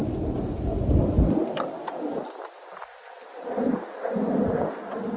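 Fabric rustling and handling as a thick quilted mattress pad is lifted and spread across a bed platform, with a heavy low rumble that falls away about a second in and a couple of sharp clicks soon after.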